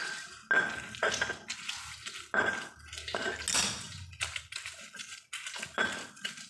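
Stone pestle (ulekan) crushing fried chilies, shallots and tomato in a stone mortar (cobek). The blows come as irregular sharp knocks of stone on stone, each with a brief ring. The loudest comes a little under four seconds in.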